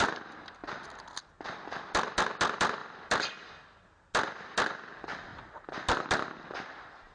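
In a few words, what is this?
handgun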